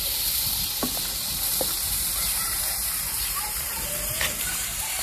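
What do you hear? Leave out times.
Food sizzling steadily as it fries in a large shallow iron pan over a wood fire, with a few sharp clicks now and then.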